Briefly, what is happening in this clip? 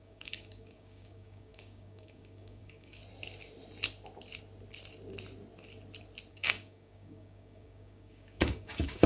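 Small metal clicks and ticks of hand tools working in a Mottura C28 European lock cylinder held in a vise.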